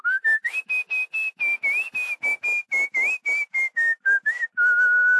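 A man whistling a tune: about twenty short, breathy notes that climb quickly in pitch, wander slowly back down, and end on one longer held note.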